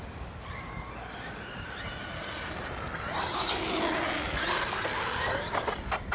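RC car's brushless electric motor whining, rising and falling in pitch as the car speeds close past on asphalt, over a steady low wind rumble on the microphone. A few sharp clicks come near the end.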